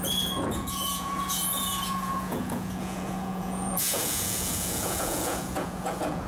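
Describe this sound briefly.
Chiba New Town Railway 9800-series electric train coming to a stop: its motor whine dies away.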